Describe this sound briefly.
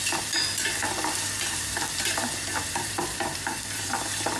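Minced garlic frying in hot oil in a stainless steel pot.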